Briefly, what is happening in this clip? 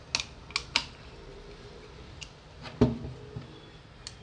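Small clicks and taps of little angle-grinder parts being handled and fitted together by hand.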